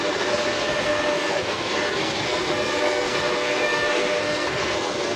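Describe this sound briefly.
Passenger train running, heard from an open coach window: a steady rush of wind and wheel noise.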